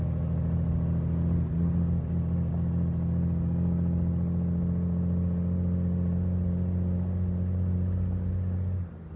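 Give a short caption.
International 9200's Cummins M11 inline-six diesel pulling the truck along, heard from inside the cab as a steady low engine drone.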